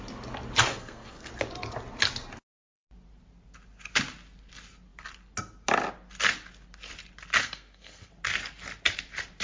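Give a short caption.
Hands squishing, pressing and squeezing slime, with many short sticky pops and crackles.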